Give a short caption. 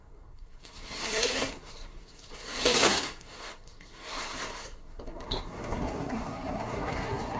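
A lever door handle is turned, its latch clicking, with a soft knock as the door moves. Three swells of rustling follow.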